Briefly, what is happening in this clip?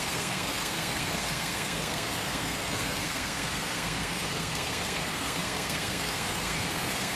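Steady rain falling: an even hiss with faint, scattered ticks of individual drops.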